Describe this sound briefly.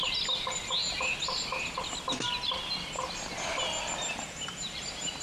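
Many birds chirping and calling together, with runs of rapid, evenly spaced lower notes in places.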